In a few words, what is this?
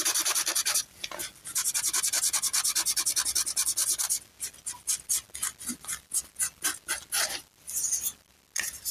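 marker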